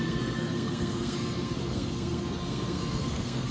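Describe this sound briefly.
Hydraulic scrap-metal baler running with a steady hum from its hydraulic power unit as its hinged lid closes over a charge of steel turnings.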